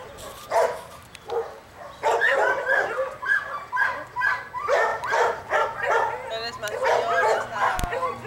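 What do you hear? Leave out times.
Dogs barking in quick, continuous runs of short barks and yips.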